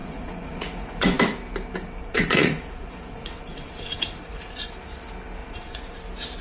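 Handling noises on a workbench: two clusters of sharp knocks and clicks about one and two and a half seconds in, then lighter scattered clicks as a heavy aluminium amplifier heatsink is moved.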